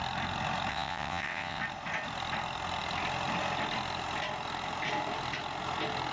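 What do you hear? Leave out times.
Kubota M9540 tractor's four-cylinder diesel engine running steadily under load as it pulls a disc plough through dry soil, with occasional clicks and clatter.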